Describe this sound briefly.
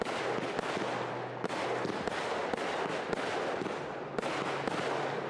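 Cake fireworks firing shot after shot: sharp launch reports with bursting bangs overhead.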